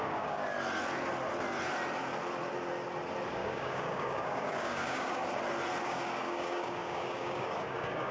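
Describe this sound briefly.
A field of Maserati GranTurismo MC Trofeo race cars, V8 engines, passing one after another at speed, each engine note rising and falling as it goes by.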